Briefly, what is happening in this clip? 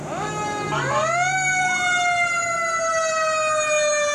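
Fire engine siren wailing as the truck pulls out.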